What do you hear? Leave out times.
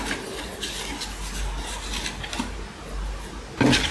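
Small paper ephemera pieces (tags, tickets and cards) being rustled and shuffled through by hand in a small bin, with a few sharp knocks and clatters.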